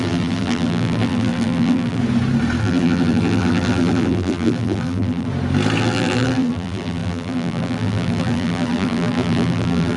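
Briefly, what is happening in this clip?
Off-road 4x4 engine revving under load, its pitch surging up and down several times.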